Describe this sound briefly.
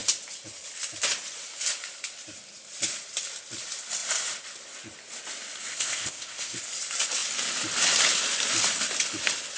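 Dry leaf litter and brush rustling and crackling, with many scattered small snaps and taps as someone moves and works in the undergrowth.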